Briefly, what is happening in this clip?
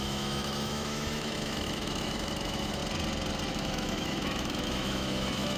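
Small two-stroke moped engine running steadily while riding along.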